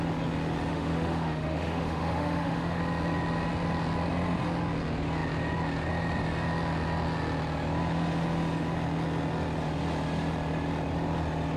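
ATV engine running while riding at a steady speed: a constant, even drone that holds the same pitch throughout.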